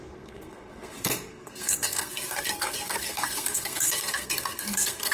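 Wire whisk beating a thick curd batter in a stainless steel bowl. There is a single clink about a second in, then quick, continuous clicking of the whisk wires against the bowl.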